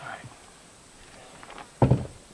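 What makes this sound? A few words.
power drill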